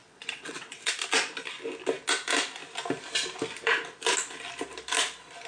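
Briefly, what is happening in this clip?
Utility-knife blade scraping and cutting into the base rim of a bamboo plate: a run of irregular scrapes, clicks and small cracks as the rim is worked loose and prised away.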